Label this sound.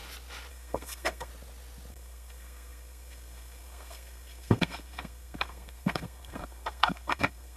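table saw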